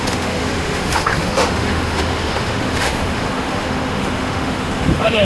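Water gushing steadily out of an open lawn sprinkler riser into a flooded hole, flushing dirt from the line with the sprinkler internals removed. A few faint clicks over the running water.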